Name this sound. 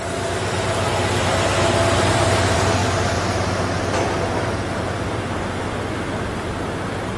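truck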